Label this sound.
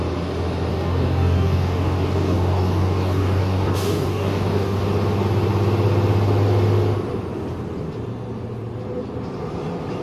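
truck engine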